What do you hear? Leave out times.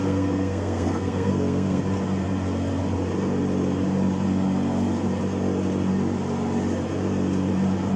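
Hoover Senior Ranger U4014 upright vacuum cleaner running on carpet, a steady motor hum.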